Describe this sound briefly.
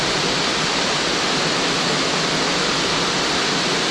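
A tall, 90-metre waterfall and the rocky cascades below it: a steady rush of falling water.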